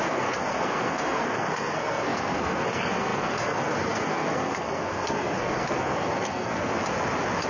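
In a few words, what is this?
river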